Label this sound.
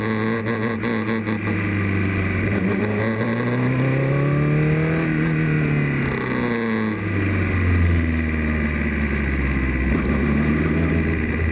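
race car engine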